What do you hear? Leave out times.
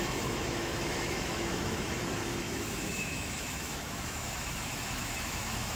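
Motor traffic driving through shallow floodwater on a road: trucks, vans and auto-rickshaws running, with a steady wash of tyre splash and engine noise.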